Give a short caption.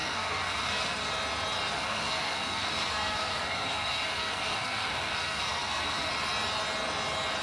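Handheld electric heat gun running steadily, its fan blowing with a constant motor whine and no change in pitch, drying freshly applied paint or texture on a craft piece.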